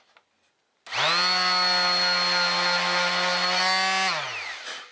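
Electric orbital sander switched on about a second in, its motor whining up to speed, running steadily for about three seconds, then switched off and winding down. It is used to sand smooth a nail hole in a pine board filled with wood wax.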